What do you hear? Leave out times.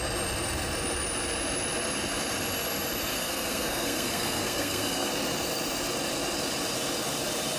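Corporate jet's auxiliary power unit, a small gas turbine, spooling up on start.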